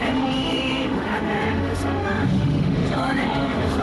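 Speech: a woman talking, over the steady background noise of a crowded hall.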